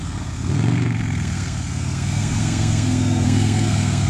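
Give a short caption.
Harley-Davidson touring motorcycle's V-twin engine at low speed.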